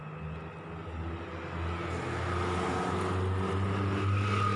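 Street traffic: a car drives past close by, its engine and tyre noise growing louder over the last three seconds.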